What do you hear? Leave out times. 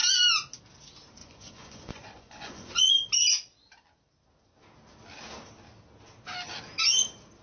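Rainbow lorikeets (Swainson's or Blue Mountain lorikeets) giving short, shrill, high-pitched screeches, about ten of them at irregular intervals, some in quick pairs, with quieter low noise between the calls.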